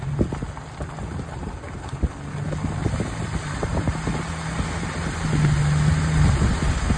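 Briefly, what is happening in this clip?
A car driving, with a steady low engine drone, frequent knocks and rattles, and a rushing noise over it.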